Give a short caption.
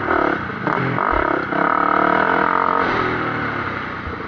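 A motocross bike's engine, heard from a camera mounted on the bike, accelerating hard and backing off again and again, its pitch climbing on each of several loud surges, with chassis rattle and clatter from the rough track.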